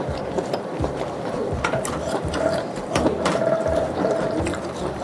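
Noodle slurping, with many quick clicks of chopsticks and a metal spoon against a ceramic bowl.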